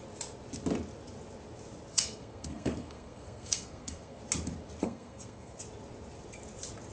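Granny Smith apple slices being popped out of a handheld apple corer-slicer and set down on the counter: light clicks and taps, one every second or so.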